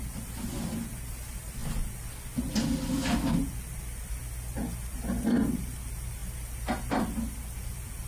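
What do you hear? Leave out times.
Glass reptile tank being handled.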